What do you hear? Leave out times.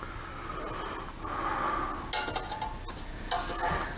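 Metal tongs clinking against the air fryer basket while handling barbecue chicken pieces. There are a few sharp clicks with a short ring.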